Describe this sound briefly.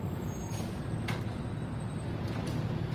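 Freightliner M2 106 garbage truck with a Heil Rapid Rail automated side loader on its collection route: the diesel engine runs steadily, with air brake hisses and several sharp clanks.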